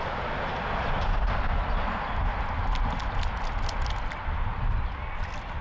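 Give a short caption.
Steady outdoor background noise with a low rumble, in keeping with traffic on a road running beside the pond.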